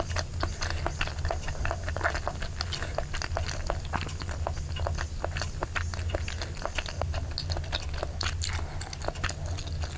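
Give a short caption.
Close-up chewing of Korean braised chicken (jjimdak) and braised quail eggs, with many small sharp mouth clicks, over a steady low hum.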